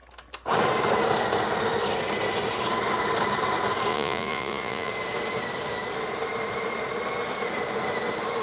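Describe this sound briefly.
Breville Barista Express's built-in conical burr grinder grinding an 18 g dose into the portafilter.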